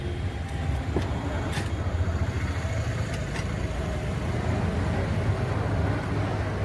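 An engine running steadily at a low, even rumble, with outdoor street noise around it.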